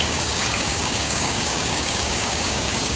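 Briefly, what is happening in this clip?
Steady rain falling into puddles of standing water on waterlogged clay ground, with an occasional single louder drop.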